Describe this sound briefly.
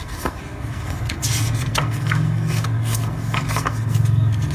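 Paper pages of a bound drawing book being turned by hand, sliding and flicking over one another in a run of short scrapes and clicks, with a steady low hum underneath.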